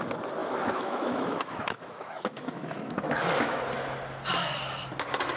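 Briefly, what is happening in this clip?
Skateboard wheels rolling over stone paving and tiles, broken by the sharp clacks of tail pops and board landings.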